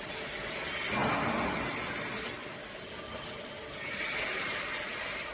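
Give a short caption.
Potato-chip frying line running.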